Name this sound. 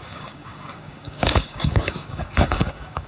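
handling noise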